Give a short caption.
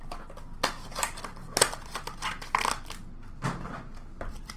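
A trading card pack wrapper being torn open and crinkled, with cards and cardboard box packaging handled.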